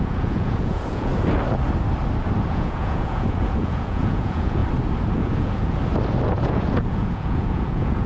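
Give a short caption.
Steady rush of wind over the microphone of a camera on a racing bicycle at about 50 km/h, with a few brief louder gusts.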